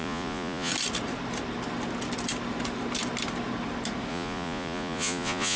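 Metal parts of an Underwood typewriter's typebar mechanism clinking and clicking as a small retaining piece is worked into place by hand. The sharp clinks are scattered, with a cluster near the end, over a steady low hum.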